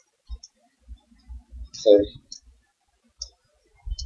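A few faint, scattered computer keyboard keystrokes, with a brief murmur of a man's voice about halfway through.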